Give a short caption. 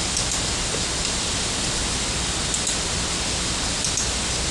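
Computer mouse clicking.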